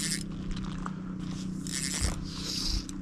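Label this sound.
fly line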